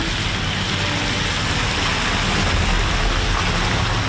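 Steady outdoor background noise: an even rushing hiss with a low hum underneath.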